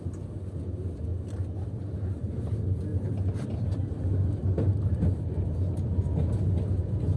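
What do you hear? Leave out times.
Tram running along the track, heard from inside the driver's cab.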